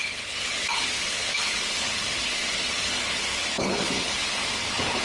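Garlic and freshly added chopped onion sizzling steadily in olive oil in a large pot. A few light clicks come in the first couple of seconds, and a single knock comes about four seconds in.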